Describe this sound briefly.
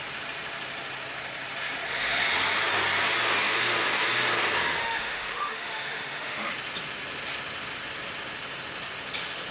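Small van's engine idling during an exhaust emission test.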